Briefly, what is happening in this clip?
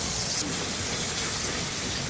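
Halved boiled eggs sizzling steadily in hot oil in a nonstick karahi.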